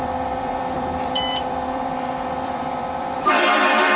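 A steady mechanical hum with a short high beep about one and a half seconds in, then a sudden, very loud horn blast with many tones at once about three and a half seconds in.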